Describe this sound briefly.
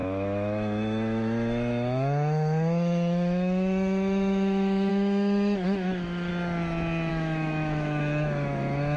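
Go-Ped stand-up scooter's small two-stroke engine accelerating.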